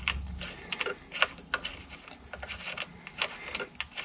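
Scattered faint metallic clicks and taps as the loosened half-inch bolts holding a motorcycle's ECM are backed out and lifted away.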